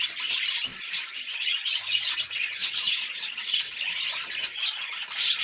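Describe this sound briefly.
Budgerigars chattering.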